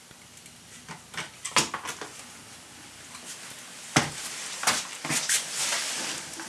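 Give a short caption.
Hands handling a vinyl shower pan liner and the metal drain bolts being pushed through it: scattered small clicks, taps and rustles.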